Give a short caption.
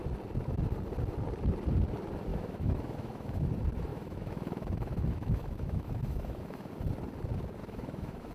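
UH-1Y Venom utility helicopter hovering close overhead: a steady rotor and turbine din with a heavy low rumble that surges unevenly, the rotor downwash gusting over the microphone.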